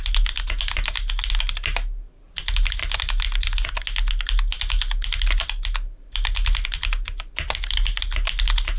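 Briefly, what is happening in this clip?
Fast, steady typing on a GEON F1-8X mechanical keyboard with lubed, retooled Cherry MX Black linear switches, GMK keycaps and an aluminium leaf-spring plate.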